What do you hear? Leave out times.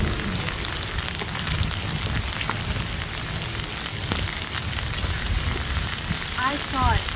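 Steady rain falling.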